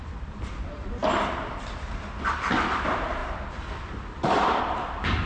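Padel ball being hit back and forth with paddles during a rally: about five sharp hits with echo, the loudest about four seconds in.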